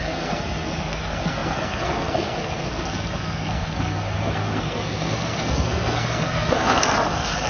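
Gentle surf washing onto a pebble beach, a steady rush of water with wind on the microphone. It grows louder about six and a half seconds in, as the water swirls around feet at the water's edge.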